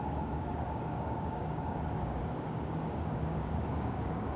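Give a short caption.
Interior running sound of a Kawasaki Heavy Industries & Kinki Sharyo C151 metro train: steady wheel-and-rail rumble with a strong traction-motor whine that rises slowly in pitch as the train gathers speed.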